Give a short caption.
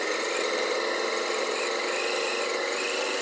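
Whine of radio-controlled scale 4x4 trucks' electric motors and gear transmissions, the pitch rising and falling with the throttle.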